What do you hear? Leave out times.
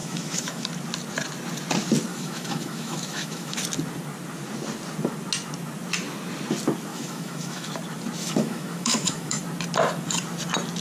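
Valve cover on a Troy-Bilt four-cycle string trimmer engine being worked loose and lifted off by hand.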